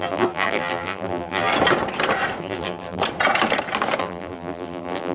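Rustling and scattered clicks as an engine-bay wiring harness and rubber hoses are handled and shifted against the car's body panels, in irregular bursts.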